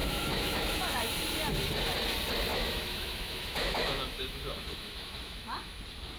Xinying Station, 台南市新營區 - At the station platform
At the station platform, Station broadcasting, The train leaves the station
31 January 2017, 15:58